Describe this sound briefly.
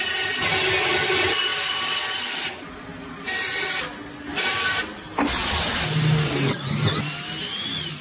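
Electric bandsaw running and cutting through a thick hardwood block, broken by several abrupt cuts between short clips.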